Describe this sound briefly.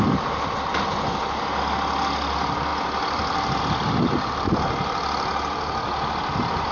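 Class 799 shunting locomotive running slowly along a yard track with a steady mechanical hum.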